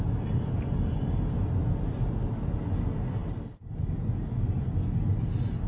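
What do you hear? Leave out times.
Car driving along a road, heard from inside the cabin: steady low engine and tyre rumble.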